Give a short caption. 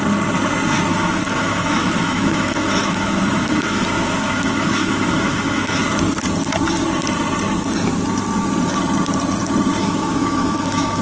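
Giant African land snails (Achatina) eating orange flesh: faint crackling made of many tiny scattered clicks.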